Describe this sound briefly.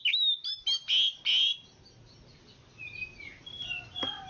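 Oriental magpie-robin singing.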